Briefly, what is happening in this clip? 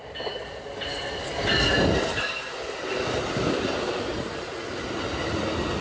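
An Amtrak passenger train approaching led by a cab car, its rumble building.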